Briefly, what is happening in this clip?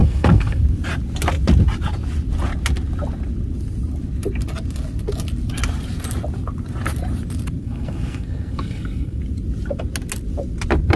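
Scattered small clicks and metallic clinks of fishing tackle being handled.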